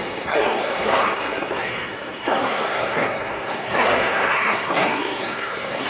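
RC stadium trucks running on a dirt track: a steady high hiss, broken by three sharp knocks about half a second, two and three and a half seconds in.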